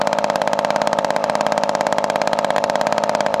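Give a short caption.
3W-55 two-stroke petrol engine of a giant-scale model Spitfire catching on a hand flip of the propeller and running.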